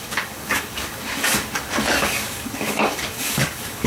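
Handling noise from unboxing a foam RC model plane: a string of short, irregular knocks and taps as parts and packaging are picked up and set down.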